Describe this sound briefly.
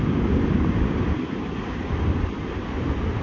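Heavy surf of a rough sea whipped up ahead of a typhoon, waves breaking and washing in one after another, the noise swelling and easing as the sets come in. Wind buffets the microphone.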